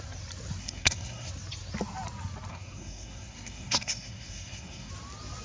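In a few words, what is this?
ambience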